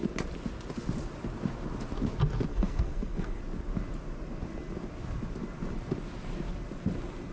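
Footsteps of a person walking on a paved lane, a series of short knocks about two a second.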